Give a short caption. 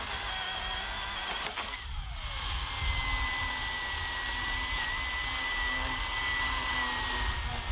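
Electric chainsaw cutting through fallen logs, its motor running steadily under load.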